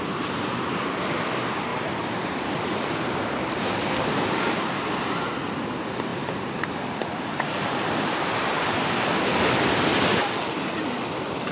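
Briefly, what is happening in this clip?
Ocean surf washing in over a sandy beach's shallows, a steady rush that swells louder as each wave breaks and runs up the sand.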